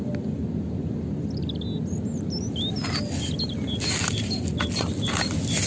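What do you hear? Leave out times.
A cat eating from a plastic bowl close by.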